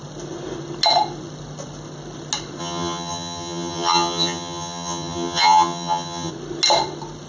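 Five light clicks about one to one and a half seconds apart: a paintbrush knocking against a small glass water jar as it is dipped, over a faint low hum.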